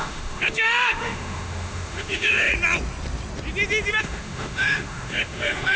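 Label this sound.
cricket bat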